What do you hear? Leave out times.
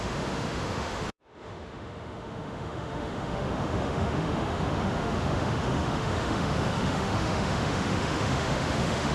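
Steady rush of a small waterfall and rapids pouring over bare rock ledges.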